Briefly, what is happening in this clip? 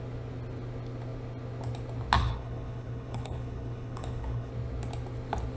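Scattered light clicks of a computer keyboard and mouse.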